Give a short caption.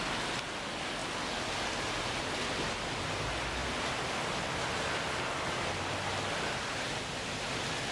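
Conveyor car wash tunnel running: water jets spraying hard with a steady hum from the pump motor, a continuous rushing hiss.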